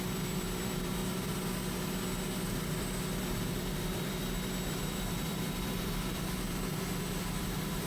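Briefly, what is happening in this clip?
Kennametal HARVI III end mill side-milling A286 aerospace stainless steel in a CNC machining centre at 4% radial step-over and 1 inch full depth. It makes a steady, even cutting sound with a thin high whine over the hiss of flood coolant spray. This is a smooth cut in the tool's sweet spot, which the machinist calls "butter".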